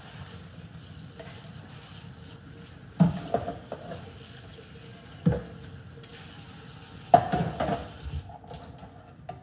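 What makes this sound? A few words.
frying pan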